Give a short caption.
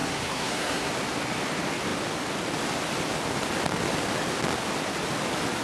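Steady rush of breaking ocean surf with wind on the microphone.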